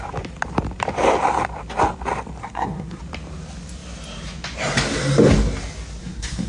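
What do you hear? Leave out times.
Hands handling small objects close to a phone's microphone: scattered clicks, rustles and light knocks.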